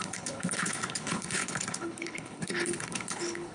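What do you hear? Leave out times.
Typing on a computer keyboard.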